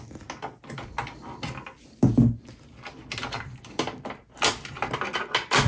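Cables, connectors and parts being handled inside an HP EliteDesk 800 G1's sheet-metal case: a run of light clicks and rattles, a dull knock about two seconds in, and louder clacks around four and a half and five and a half seconds in.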